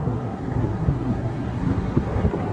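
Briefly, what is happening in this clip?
Wind buffeting the microphone over the steady rumble of large surf waves breaking.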